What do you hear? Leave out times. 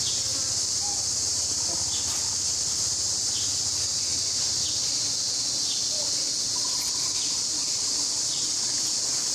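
Steady high-pitched insect chorus, with a few faint short calls scattered over it.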